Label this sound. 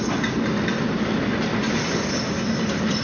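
train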